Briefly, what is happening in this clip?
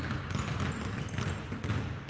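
Basketballs bouncing on a gym floor in a steady patter of dribbles, with brief high sneaker squeaks now and then.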